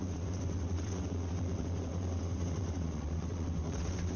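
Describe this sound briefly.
City bus heard from inside the passenger cabin while driving: a steady engine and drivetrain hum with road noise.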